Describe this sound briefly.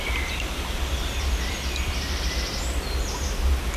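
Small birds calling faintly.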